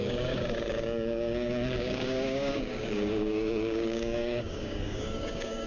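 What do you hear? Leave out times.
Yamaha RX-King's single-cylinder two-stroke engine under way, revving up in a string of short climbs in pitch, each breaking off and starting again lower as the rider accelerates and shifts gears.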